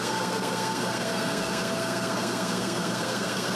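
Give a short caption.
Steady mechanical whir and hiss of aquarium room machinery such as ventilation and tank pumps.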